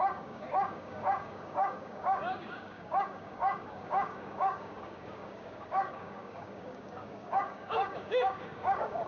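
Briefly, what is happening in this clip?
A dog barking repeatedly in runs of short barks.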